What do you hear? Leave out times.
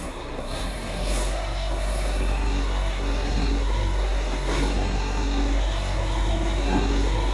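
Diesel rubbish truck's engine running with a steady low rumble as it works along the street.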